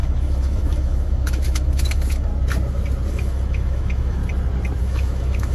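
Steady low rumble of a car heard from inside its cabin, with a scatter of light clicks and ticks from about one and a half seconds in.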